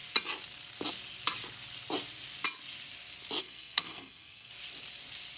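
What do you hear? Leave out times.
Beef, onion and garlic sizzling in a hot wok while a metal spatula stirs and turns them, with frequent clacks and scrapes of the spatula against the wok.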